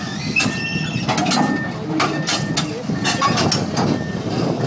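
Komatsu PC200LC hydraulic excavator running, with a string of sharp metal clanks and knocks from about half a second in as it works on the steel trailer deck.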